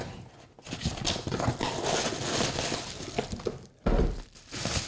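Cardboard box and paper packaging being opened and handled: irregular rustling and crinkling with scattered light taps and clicks, broken twice by a moment of near quiet.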